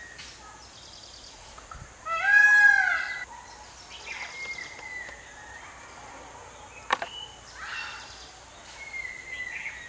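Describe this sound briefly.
Birds calling.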